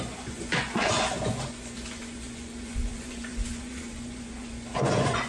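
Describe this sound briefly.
Food sizzling in a frying pan on a gas stove over a steady low hum.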